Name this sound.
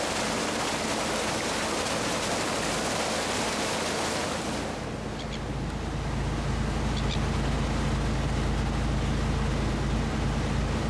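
boat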